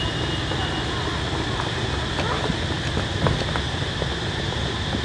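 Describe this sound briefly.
Steady outdoor background noise with a low hum and faint distant voices.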